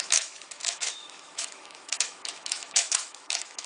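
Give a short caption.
3x3x3 Rubik's Cube being scrambled by hand.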